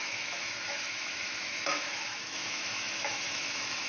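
Diced chicken sizzling in a hot wok as it is stirred with a wooden spatula, with a few sharp knocks of the spatula against the pan, the loudest about two seconds in.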